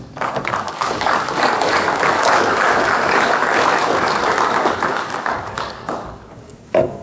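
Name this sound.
audience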